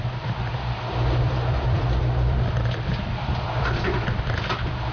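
Twin outboard motors running steadily as the boat trolls, a low constant drone under a rush of wind and water, with a few light clicks about four seconds in.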